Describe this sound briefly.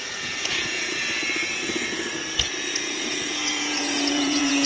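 Electric RC model airplane motor and propeller whining in flight at a distance.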